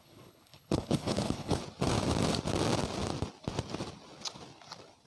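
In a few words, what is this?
plastic wrapper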